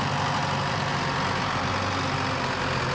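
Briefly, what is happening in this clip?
Zetor Forterra tractor's diesel engine running steadily under load as it pulls a four-furrow reversible plough through wet mud.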